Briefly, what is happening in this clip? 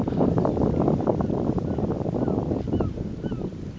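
Birds calling in short runs of repeated honking calls, several times.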